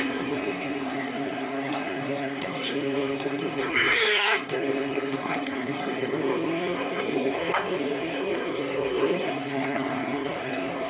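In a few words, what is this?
forge blower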